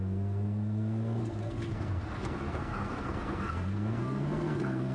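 Lada 2107's four-cylinder engine heard from inside the cabin, pulling hard and rising in pitch, falling away about one and a half seconds in, then climbing again near the end.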